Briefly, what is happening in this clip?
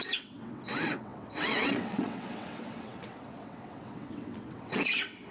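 Cordless drill driving self-piercing gutter screws through aluminium gutter hangers into the fascia. Several short bursts come first.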